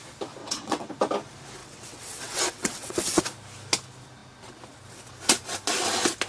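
A cardboard box being handled and turned over on a table: scattered taps, knocks and rustles, with a longer scraping rustle near the end.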